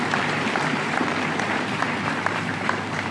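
A congregation applauding: a dense patter of many hands clapping that dies down near the end.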